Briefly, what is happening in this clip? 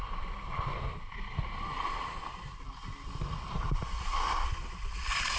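Skis sliding and carving on packed snow, a steady hiss and scrape that swells and fades from turn to turn, with wind rushing over the microphone.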